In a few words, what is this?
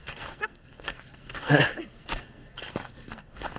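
footsteps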